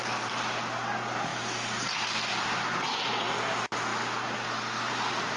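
Ice hockey play on the rink: skates, sticks and puck over a steady low hum, with two loud sharp hits about a second apart, around two and three seconds in.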